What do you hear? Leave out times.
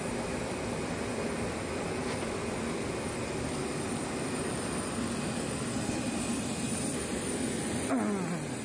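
Steady roar of jet aircraft noise on an airport apron, with a thin high whine running over it.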